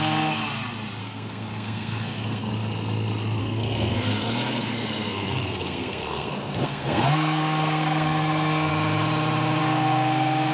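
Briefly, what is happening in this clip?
Gas hedge trimmer's small engine running at high throttle while cutting shrubs. It eases off and revs back up several times.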